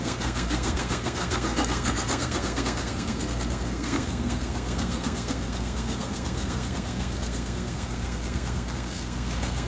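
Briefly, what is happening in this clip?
Colored pencil pressed hard and scratching across paper in rapid back-and-forth shading strokes, filling in an area with colour. The strokes come in spells broken by short pauses.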